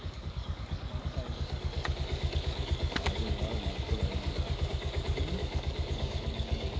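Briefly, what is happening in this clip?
A vehicle engine idling steadily close by.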